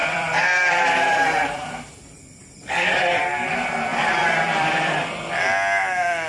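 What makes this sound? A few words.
sheep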